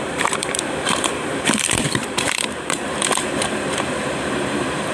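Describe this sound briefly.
Snack packets rustling and clicking as they are handled in a mini fridge.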